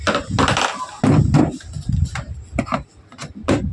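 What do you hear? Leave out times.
Irregular clicks and knocks of hard plastic as a plastic bumper bar is handled and pressed into place on a children's ride-on toy jeep.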